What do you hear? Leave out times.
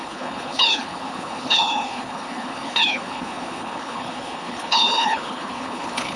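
A domestic cat meowing.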